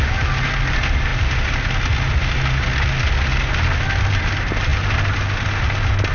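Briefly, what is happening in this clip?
Rain pattering and ticking on a car's windshield and roof, over the steady low rumble of the car driving on a wet road, heard from inside the cabin.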